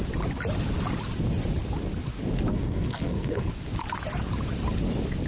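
Wind buffeting the microphone on open water, a rough low rumble that rises and falls, with a few brief clicks about halfway through and near the end.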